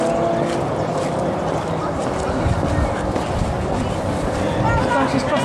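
Open-air ambience with distant voices, and faint hoofbeats of a horse cantering on a sand arena. A voice starts speaking near the end.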